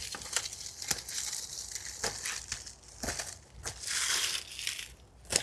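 Dry, dying melon vine leaves and stems rustling and crackling as the plant is pulled out by hand, with a few short sharp clicks among them and a louder rustle about four seconds in.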